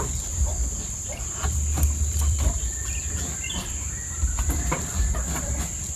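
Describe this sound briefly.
Goats tearing at and chewing leafy awar-awar branches: rustling leaves and irregular crackles and snaps of stems, over a steady high-pitched drone.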